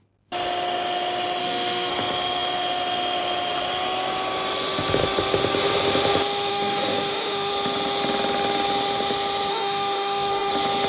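Electric hand mixer running steadily as its beaters whip egg whites and sugar into meringue. It starts about half a second in, after a few faint taps, and cuts off abruptly just before the end.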